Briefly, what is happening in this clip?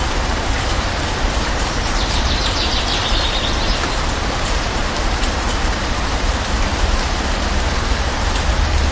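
Steady rain falling and pattering on surfaces.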